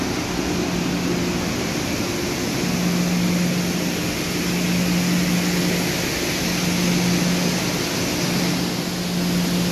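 Steady hum of industrial machinery over a broad hiss, the hum swelling and easing slightly without stopping.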